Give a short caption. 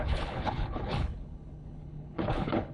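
Unboxing handling noise: the antennas and other parts being lifted out of a white moulded packaging tray, an irregular run of rustles and scrapes.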